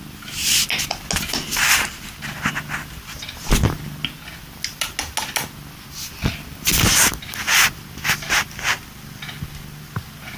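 Intermittent rustling and scratchy brushing as a hand strokes a cat's fur on a bedspread, with a dull bump about four seconds in and another about seven seconds in.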